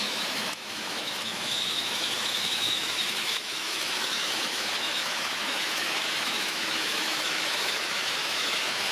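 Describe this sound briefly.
HO scale model freight trains rolling along the track: a steady rush of many small wheels running on the rails, with a high squeal that comes and goes.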